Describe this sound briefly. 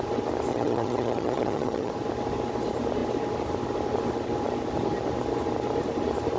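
Miller E2 series furnace running in heating mode: a steady rush of air from the blower with a constant hum-like tone over it.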